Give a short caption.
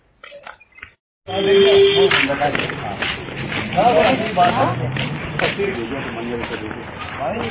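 Indistinct voices and outdoor background sound in short cut-together clips.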